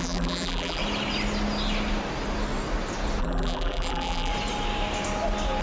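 Several birds singing and chirping, with short high notes and quick glides, over a steady background rush. A low steady hum runs beneath for the first few seconds.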